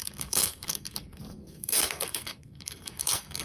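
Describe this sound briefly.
Paper poster rustling as it is unfolded and handled.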